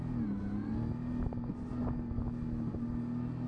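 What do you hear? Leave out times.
Sea-Doo personal watercraft's engine running steadily at speed.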